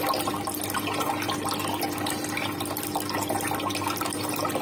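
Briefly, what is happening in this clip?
Steady running and trickling water with many small drips and splashes, over a steady low hum.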